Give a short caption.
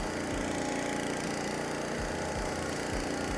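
Honda petrol engine of a Caiman Rolo 70H flail mower running steadily under load as it cuts tall grass.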